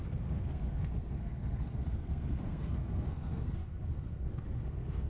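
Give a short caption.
Car cabin noise while driving slowly over a rough, unpaved dirt and gravel road: a steady low rumble of tyres, suspension and engine.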